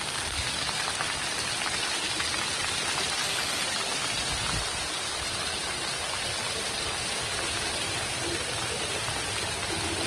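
Water jets of a dry-deck floor fountain shooting up and falling back onto stone paving and drainage grates: a steady splashing of falling water.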